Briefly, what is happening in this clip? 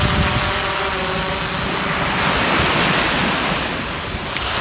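Quadcopter fishing drone's propellers humming as it climbs away.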